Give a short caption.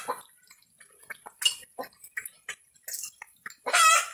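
Dogs eating from metal bowls: scattered short clinks and knocks of the bowls, with a chicken clucking now and then.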